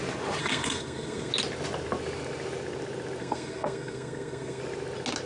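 A handful of brief, faint clicks and taps spread over a few seconds as a plastic bottle and a metal measuring spoon are handled over a glass bowl, with quiet room tone between them.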